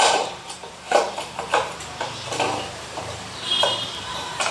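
Metal knocks and clanks of a stainless-steel gas stove being handled on a counter: a sharp knock at the start, then a few lighter knocks and taps.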